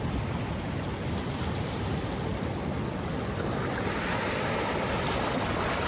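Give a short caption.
Small ocean waves lapping and washing in over sand and scattered lava rocks, a steady rushing wash.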